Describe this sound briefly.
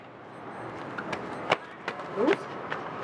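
Children playing in a paved courtyard: several sharp clacks and taps at irregular intervals over a steady background hiss.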